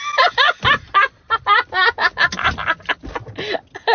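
A woman laughing in a rapid run of short, high-pitched bursts.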